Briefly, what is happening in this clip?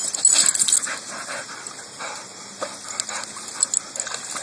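Dogs digging and sniffing at a mole hole in loose soil: irregular scratching of paws in dirt and nosing snuffles, in uneven bursts with short pauses.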